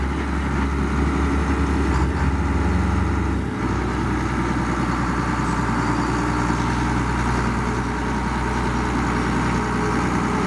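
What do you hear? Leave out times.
Case International 7140 Magnum tractor's turbocharged six-cylinder diesel engine running steadily.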